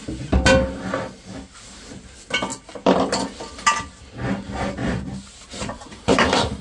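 Ceramic toilet bowl being lowered and shifted into place on a wooden floor: scattered knocks and scrapes of porcelain against the floor and its fixing brackets, with a sharp knock about half a second in.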